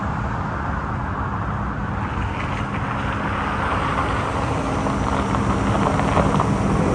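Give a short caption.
A 2018 Subaru Outback's engine running at low speed as the car rolls down a gravel slope, with its tyres crunching on the gravel.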